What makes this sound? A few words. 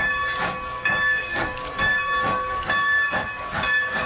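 steam locomotive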